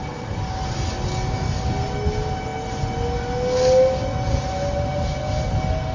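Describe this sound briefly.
Trenitalia Pop electric multiple unit at low speed.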